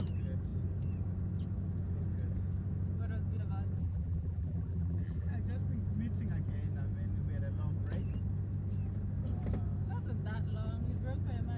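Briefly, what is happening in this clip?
Steady low drone of a car's engine and road noise heard inside the cabin of the moving car.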